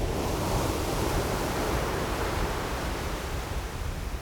Sound of the waves, Sandy beach, Seaside, Zoom H6 M/S
17 January 2014, 13:52